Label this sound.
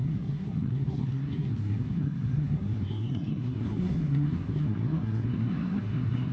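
vehicle engine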